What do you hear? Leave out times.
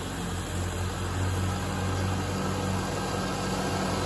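1956 Ford 640 tractor's four-cylinder engine running steadily with the throttle raised above idle while mowing with a rear 5-foot finish mower.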